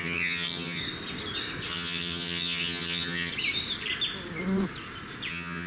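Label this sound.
bird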